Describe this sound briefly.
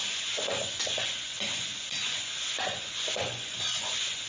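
Metal spatula scraping and clattering against a wok as chopped meat with chillies sizzles in hot oil.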